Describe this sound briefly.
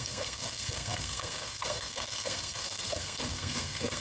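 Spatula scraping and tapping against the metal kadhai while stirring scrambled eggs frying in oil, making irregular clicks over a light sizzle.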